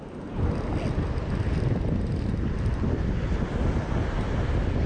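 Wind buffeting the microphone over the wash of surf on the beach, a rough low rumble that picks up under half a second in after a quieter start.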